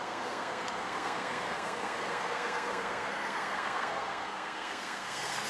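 Steady road and wind noise inside a moving car's cabin, a little louder near the end.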